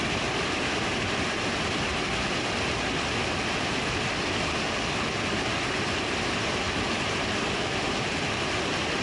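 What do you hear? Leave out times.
Small waterfall spilling over a rock ledge into a pool: a steady rush of falling water.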